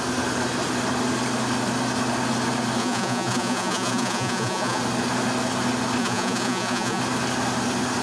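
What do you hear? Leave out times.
24-inch atta chakki (stone flour mill) driven by a 10 hp electric motor, running steadily.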